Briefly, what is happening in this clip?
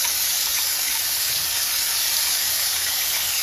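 Onion paste sizzling steadily as it goes into hot oil with cumin seeds in a nonstick kadai, with a few light clicks of a spoon scraping the paste out of a steel bowl.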